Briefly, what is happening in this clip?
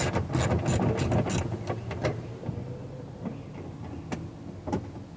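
Clicks and light knocks of hands and tools working at the inside trim of a pickup truck's door.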